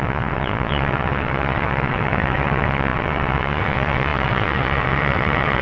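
Steady traffic noise of scooter engines idling at a stop. Another scooter pulls up alongside in the second half, and its engine grows a little louder. Two short high chirps come about half a second in.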